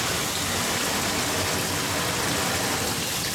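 Zinfandel grape juice dripping and running steadily out of a wine press during the crush.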